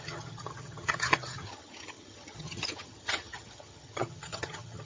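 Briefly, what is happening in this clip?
Irregular small clicks and taps of hands working with small screws, flying-wire fittings and tools on a model biplane at a workbench, over a steady low hum.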